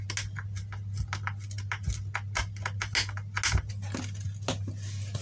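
Irregular small clicks and taps as hands fasten a salvaged amplifier transformer to its base plate with screws and nuts, over a steady low hum.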